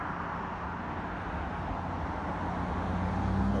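Steady low hum of a motor vehicle with a rushing noise over it, swelling a little near the end and cutting off abruptly.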